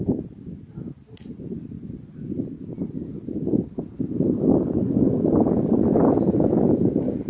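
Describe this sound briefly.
Wind buffeting the microphone in uneven gusts.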